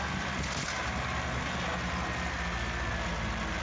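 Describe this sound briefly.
Kubota diesel tractor running steadily while driving a rear-mounted mower through tall grass and weeds.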